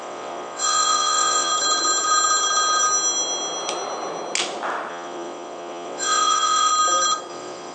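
Desk telephone ringing twice: a ring of about two and a half seconds, then after a pause a shorter ring that breaks off as the handset is lifted. There is a single sharp click between the rings.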